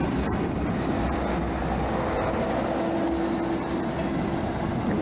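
Passenger train rolling past at close range: a steady rumble of wheels on rail, with a steady whine in the middle. The noise drops away abruptly near the end.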